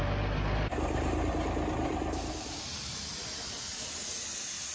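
A truck engine running, cut off sharply about a second in, followed by the steady hiss of a compressed-air paint spray gun spraying from about two seconds in.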